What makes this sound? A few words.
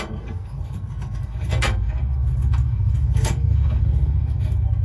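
cordless drill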